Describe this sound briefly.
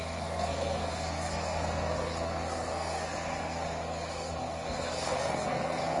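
Heavy diesel farm machinery, an excavator and a tractor, running steadily at a manure lagoon being cleaned out.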